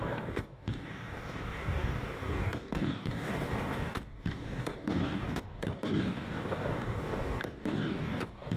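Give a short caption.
Celtic Fireworks 'Midas Touch' 1.3G firework cake, 25 shots of 25 mm calibre, firing.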